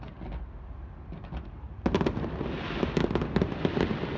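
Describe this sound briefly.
Fireworks display.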